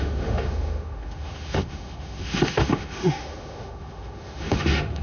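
A rag scrubbing a panelled garage door, the door knocking and rattling under the hand's strokes, with a handful of sharp knocks, the loudest cluster about halfway through.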